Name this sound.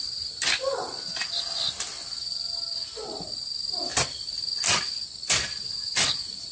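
hoe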